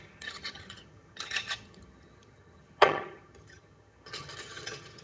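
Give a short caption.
Stainless steel salt-and-pepper grinder being handled and opened.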